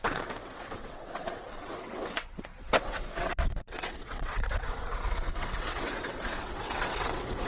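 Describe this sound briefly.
Skateboard wheels rolling over rough street asphalt with a steady gritty rumble, broken by several sharp clacks of the board on the pavement.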